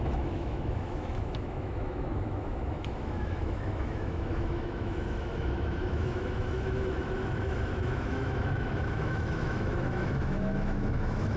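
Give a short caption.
Sōbu Line local electric commuter train accelerating away from a station, heard from inside the car.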